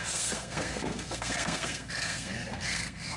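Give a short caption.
Rubbing and handling noises with scattered small knocks.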